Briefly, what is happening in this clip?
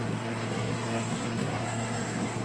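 Steady low hum of an urban street background.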